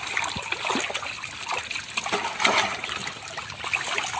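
Live pond fish thrashing in water inside a plastic drum: a steady run of small splashes and slaps, with one louder splash near the end.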